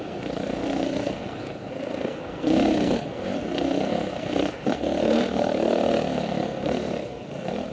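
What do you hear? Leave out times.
KTM 450 XC-W's single-cylinder four-stroke engine under way on a dirt trail, its pitch rising and falling with throttle changes.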